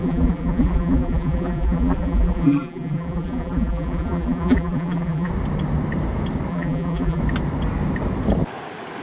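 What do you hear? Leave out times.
Road and engine rumble inside a moving car.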